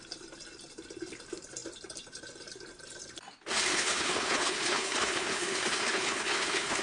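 Liquid poured from a bottle into a plastic blender jar, splashing and trickling; about three and a half seconds in, a blender motor starts and runs loudly and steadily.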